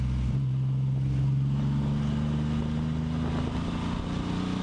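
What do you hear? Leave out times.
Pontiac Fiero race car's engine heard from inside its cockpit, pulling hard and climbing in pitch.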